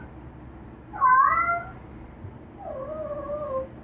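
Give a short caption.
Domestic cat meowing repeatedly: about five separate meows, each rising and falling in pitch, the fourth softer and drawn out.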